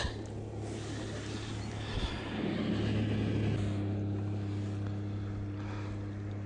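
Steady low engine drone with a constant pitch, changing abruptly about three and a half seconds in, with a short knock about one and a half seconds in.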